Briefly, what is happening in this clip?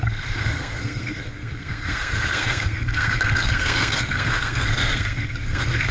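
Skis scraping and hissing over packed snow during a downhill run, swelling and easing with the turns, over a steady low rumble of wind buffeting the microphone.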